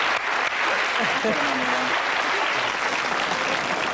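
A studio audience and panel applauding, a dense, steady round of clapping, with a voice briefly audible under it in the middle.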